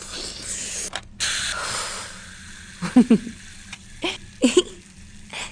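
A hissing, spraying rush for about three seconds, the comic sound of a bout of diarrhoea on the toilet, followed by short low grunts of straining.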